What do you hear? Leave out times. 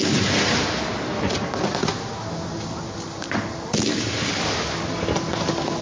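Large fireworks display going off.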